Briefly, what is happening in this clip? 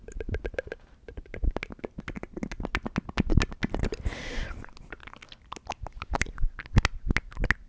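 Close-miked ASMR mouth sounds: a dense, irregular run of wet clicks, pops and smacks from the lips and tongue right against a small microphone.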